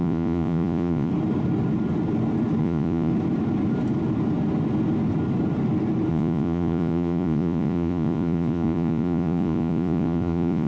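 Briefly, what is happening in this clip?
Steady cabin noise of a Boeing 777-300ER in the climb: its GE90-115B turbofans and the rushing airflow make an even, low-pitched rumble inside the cabin.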